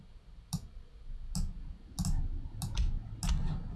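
Computer mouse clicking: about five single sharp clicks, spaced irregularly, while a colour is picked on screen.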